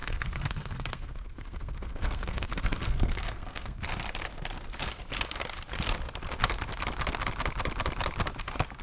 Sound effects > Objects / House appliances
paper fluttering, paper noise
noise, fluttering, paper